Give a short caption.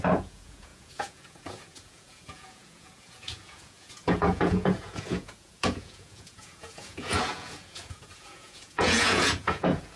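Pallet-wood boards being handled and set down on a workbench: irregular wooden knocks, clatters and scraping slides in short clusters, with quiet gaps between.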